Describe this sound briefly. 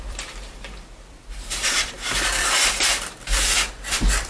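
Close-up eating noises from someone eating a kebab.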